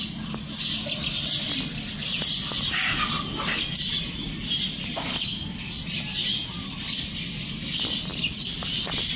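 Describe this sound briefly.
Birds chirping: many short, high chirps in quick succession, over a steady thin high-pitched tone.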